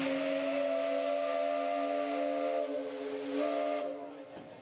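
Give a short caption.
Whistle of steam locomotive 555.3008 blowing one long blast of several tones sounding together.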